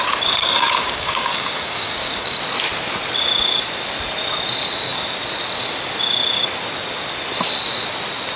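Crickets trilling: a high, steady trill in short bouts under a second long, repeating about once a second with the pitch shifting a little from bout to bout. A few sharp clicks sound through it.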